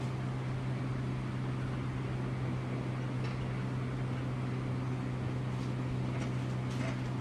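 Inside a JR 103 series electric commuter train car: a steady low hum with an even hiss, and a few faint brief ticks near the end.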